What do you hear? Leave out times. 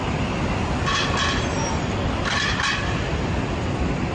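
Busy city street traffic noise, a steady rumble and hiss.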